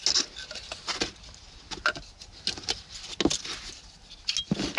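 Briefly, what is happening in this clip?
Rustling with irregular knocks and scrapes of hands-on shelter-building work with sticks, grass and stone.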